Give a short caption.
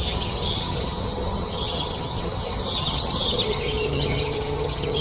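Steady high-pitched insect chorus.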